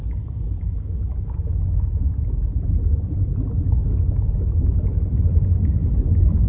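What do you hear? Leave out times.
Deep, rumbling ambient soundtrack drone that swells slowly in loudness, with faint sustained tones above it.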